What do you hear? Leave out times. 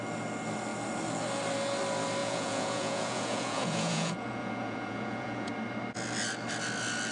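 Lathe spinning a redwood burl blank while a 19/32-inch twist drill in the tailstock bores into it.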